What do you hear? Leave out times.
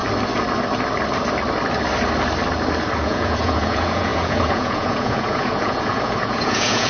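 Vegetable biryani simmering uncovered in an aluminium pot on a gas stove.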